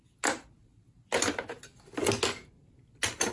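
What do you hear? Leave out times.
Hand tools being packed back into a toolbox one after another: irregular knocks, clunks and metal clattering as each tool is set down among the others.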